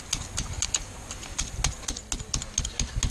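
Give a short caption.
A fillet knife clicking as it cuts along a fish's rib bones.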